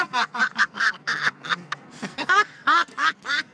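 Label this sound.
calls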